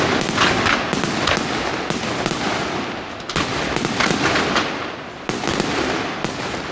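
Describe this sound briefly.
Aerial fireworks display: shells bursting in quick clusters of sharp bangs and crackles.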